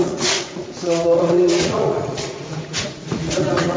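People's voices in a cave passage: short untranscribed speech sounds, with one longer drawn-out vocal sound about a second in.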